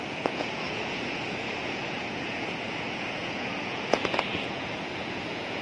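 Mountain river rushing over rocks and through shallow rapids, a steady noise of moving water. A sharp click about half a second in and a quick cluster of clicks a little after four seconds.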